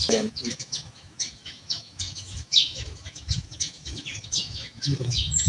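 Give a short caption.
Small birds chirping faintly and repeatedly, short high chirps throughout.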